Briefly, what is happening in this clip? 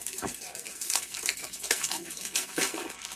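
Plastic packaging crinkling and tearing in a dense run of irregular crackles as a trading card box or pack is opened.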